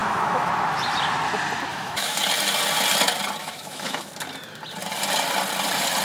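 Fiskars manual push reel mower cutting tall grass, its spinning reel blades whirring and clattering as they shear the blades with a scissoring action. It starts about one and a half seconds in, eases off briefly in the middle and picks up again.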